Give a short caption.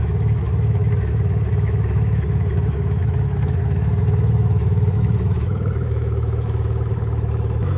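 Engine of a small vintage red tractor running steadily under way.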